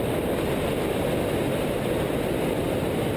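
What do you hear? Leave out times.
Stampe SV.4 biplane in steady cruising flight: an even drone of engine and propeller under heavy rushing airflow on the microphone mounted outside on the wing.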